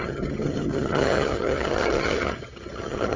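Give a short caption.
Skis scraping over packed snow on a descent.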